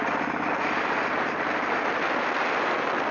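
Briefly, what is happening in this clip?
Motorcycle on the move: a steady rush of riding wind over the microphone with the engine running underneath.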